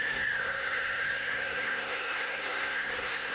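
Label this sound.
track saw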